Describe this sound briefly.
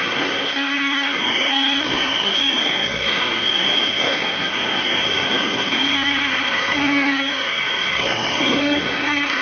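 T-Rex 800 RC helicopter in flight, heard from its onboard camera: a loud, steady high-pitched motor and drivetrain whine with the rotor beneath it. A lower tone rises and falls and cuts in and out as the helicopter manoeuvres.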